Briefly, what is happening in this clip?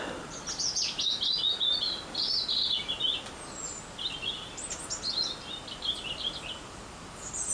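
Small songbirds singing in short, high chirping phrases throughout.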